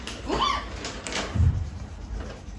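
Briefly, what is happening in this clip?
Felt-tip markers being used for colouring on paper over lap desks: scattered taps and clicks, with a few short squeaks.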